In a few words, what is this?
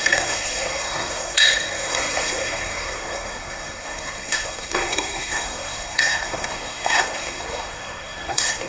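spoon stirring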